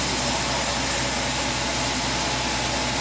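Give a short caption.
Large vertical band sawmill ripping a teak log lengthwise into a slab, the log carriage feeding steadily through the blade. The saw makes a steady, unbroken mechanical drone with a hiss of the cut that does not let up.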